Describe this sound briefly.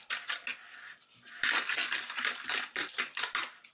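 A metal fork mashing and stirring cottage cheese with egg in a bowl.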